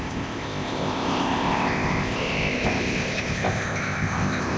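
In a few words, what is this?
vehicle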